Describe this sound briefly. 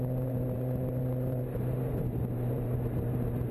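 Ford Focus RS Mk2's turbocharged five-cylinder engine heard through a full Milltek exhaust with a sports catalyst and no silencer, running at steady cruising revs. The note holds a nearly constant pitch.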